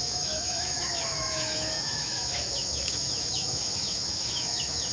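Steady high-pitched drone of insects, with a bird's short falling chirps repeating through the middle.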